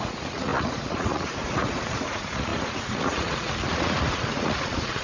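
Strong wind buffeting the microphone: an uneven low rumble under a steady rushing hiss.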